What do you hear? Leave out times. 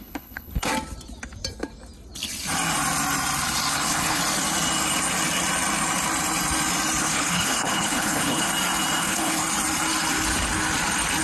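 Metal camp cookware clinking and knocking a few times.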